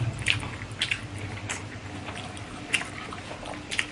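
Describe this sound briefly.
Hands kneading rice with fish curry on steel plates, and chewing.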